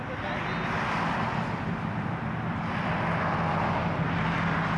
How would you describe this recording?
Cars going away from the parking, other cars and trucks passing by on the road, sunny windy day. Tech Note : Sony PCM-D100 internal microphones, XY position.